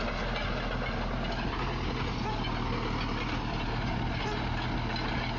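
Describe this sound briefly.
Valtra tractor's diesel engine running steadily under load as it pulls a cultivator across a field. The engine fades as the tractor moves away.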